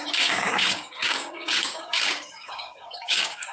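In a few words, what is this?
fish scaling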